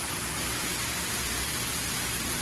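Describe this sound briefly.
MacNeil tunnel car wash running: water spraying and cloth brushes spinning over the car, a steady hiss over a low, even hum from the equipment.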